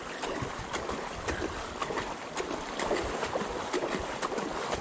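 A bicycle pushing through floodwater: a steady sloshing and splashing of water around the wheels, with many scattered sharp ticks.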